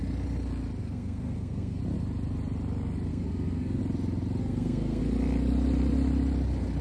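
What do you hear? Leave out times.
Dirt-bike engines running steadily.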